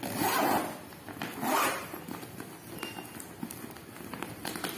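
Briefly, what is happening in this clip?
Zipper on a clear plastic dress bag being pulled open in several short strokes.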